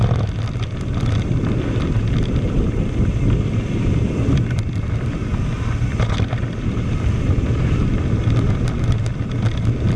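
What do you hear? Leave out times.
Ride noise from a GoPro on a descending mountain bike: a steady low rumble of wind on the microphone and tyres on the dirt trail, with constant small rattles and clicks from the bike over rough ground.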